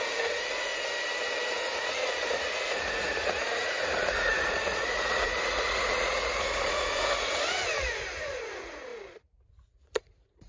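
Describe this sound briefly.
Husqvarna T540iXP battery chainsaw on a 4.2 Ah battery, eco mode off for full power, cutting through a dense, seasoned holm oak log.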